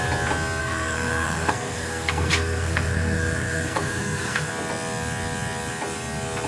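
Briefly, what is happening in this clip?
Andis five-speed electric pet clipper running steadily while clipping a small dog's coat, with a few brief clicks in between.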